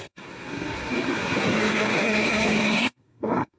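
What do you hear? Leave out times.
Roborock S7+ auto-empty dock running its suction fan to empty the robot vacuum's dustbin.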